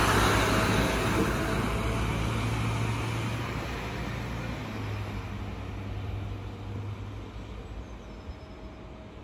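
Alstom Coradia LINT diesel railcar passing close and pulling away. It is loudest about a second in with a rush of wheel and air noise, then its low engine drone fades steadily as it recedes.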